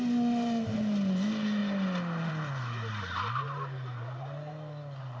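BMW 318is E36 rally car's four-cylinder engine, its note falling and wavering as the car slows and slides through a corner, with tyres skidding about halfway through.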